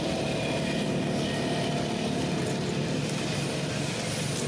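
Steady low engine-like hum of a motor running nearby, level throughout.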